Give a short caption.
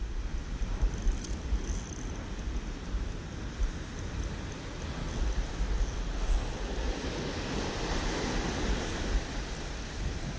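Wind buffeting the microphone over the steady wash of surf breaking on the beach.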